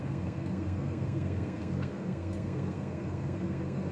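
Steady hum and hiss of a gas stove while cooking oil heats in a steel wok, just short of frying temperature, with a few faint ticks.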